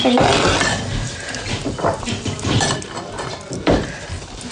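Steel spoon stirring a thick ginger-tamarind paste in a clay pot, scraping and clinking against the pot's sides in scattered strokes, with one sharper knock near the end.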